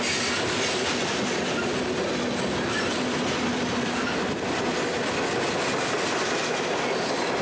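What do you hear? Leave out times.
Freight train of covered hoppers and gondolas rolling past at close range: a loud, steady rumble of steel wheels on rail, with occasional clicks.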